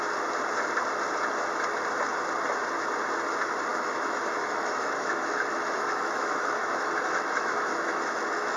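Steady rain falling in a thunderstorm: an even hiss that holds at one level throughout.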